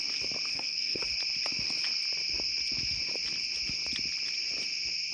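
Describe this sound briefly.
Steady, unbroken high chorus of night insects, with scattered footsteps and rustles through brush.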